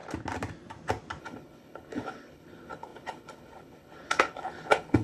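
A spudger prying at the seam of a plastic toy's casing: small irregular clicks and scrapes of the tool working against the plastic, with a few louder sharp snaps near the end.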